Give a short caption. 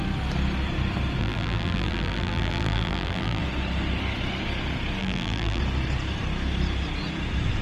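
Steady low rumble with an even hiss above it: outdoor ambience.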